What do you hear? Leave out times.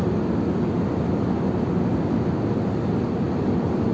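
Steady low rumble of the ferry Chikushi's engines together with the wash of its churning wake, heard from the open deck as the ship gets under way.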